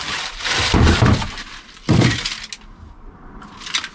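Cardboard box and plastic packaging being handled while bracket parts are unpacked: rustling and crinkling, with sharp knocks about one and two seconds in.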